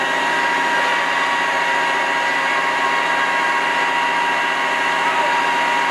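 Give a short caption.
HIMARS rocket launcher's reload hoist machinery running with a steady, layered whine as the boom lifts a rocket pod.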